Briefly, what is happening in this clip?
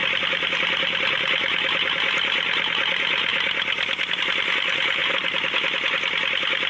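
A small motor running steadily, with a fast, even rattle.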